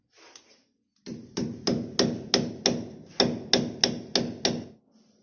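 Hammer striking in a quick run of about a dozen blows, around three a second, starting about a second in and stopping about four and a half seconds in; each blow has a short ring.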